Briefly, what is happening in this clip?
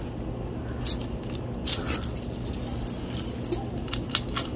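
Costume jewelry being handled.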